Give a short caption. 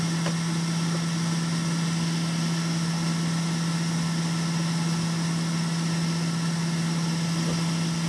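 Steady low hum over a constant hiss from bench equipment running, with no change in pitch or level.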